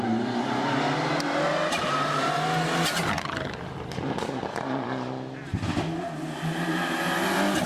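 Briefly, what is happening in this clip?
Mitsubishi Lancer Evolution rally car engines revving hard through a tight bend, the pitch climbing and dropping with throttle and gear changes.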